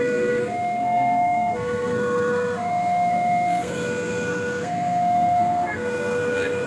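Railway level-crossing warning alarm sounding, a lower and a higher tone taking turns about once a second, over the low rumble of passenger coaches running past the crossing.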